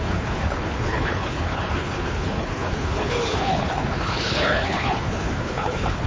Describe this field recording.
A group of school children in the park, traffic sound, Zoom H4n + Rode NT4